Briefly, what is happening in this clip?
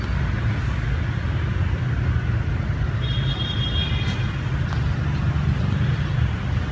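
Steady low rumble of background street traffic.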